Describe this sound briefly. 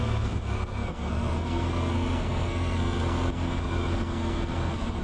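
Polaris off-road buggy engine running under load, its pitch rising and falling again and again as it is driven and revved.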